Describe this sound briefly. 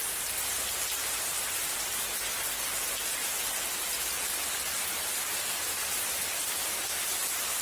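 Steady rain falling, an even hiss of many drops.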